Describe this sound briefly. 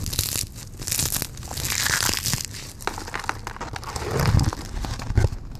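Crispy, thin soap slices being broken and crumbled by hand.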